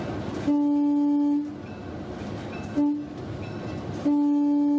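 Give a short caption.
Horn of an EMD GP9 diesel locomotive sounded for a grade crossing: a long blast, a short one and another long one, over the steady rumble of the locomotive running along the track.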